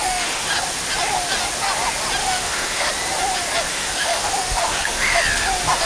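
A flock of geese honking faintly, with many short overlapping calls and a louder, higher call about five seconds in.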